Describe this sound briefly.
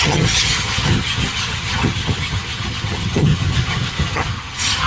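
Marker being wiped off a whiteboard in repeated scrubbing strokes, with a few soft knocks against the board.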